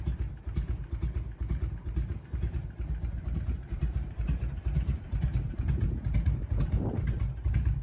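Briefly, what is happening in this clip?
1998 Harley-Davidson Heritage Springer's Evolution V-twin idling with a steady low pulse.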